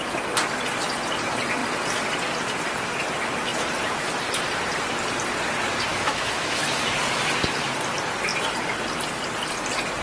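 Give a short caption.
Heavy rain falling steadily: a dense, even hiss with scattered ticks of individual drops.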